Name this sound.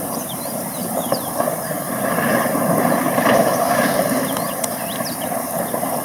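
water splashing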